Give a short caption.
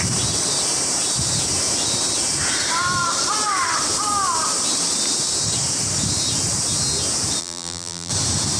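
Jungle crow cawing.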